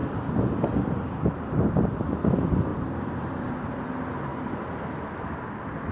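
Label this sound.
traffic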